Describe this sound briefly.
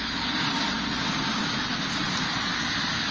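Electric street tram running close by.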